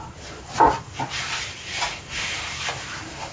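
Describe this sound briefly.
Wooden ladder knocking and creaking under slow footsteps as a person climbs down carrying a 25 kg dog in a harness, with a padded jacket rustling.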